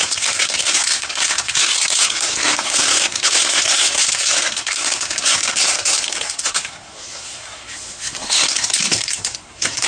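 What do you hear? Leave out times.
A wooden spoon knocks and scrapes as it stirs in a stainless saucepan.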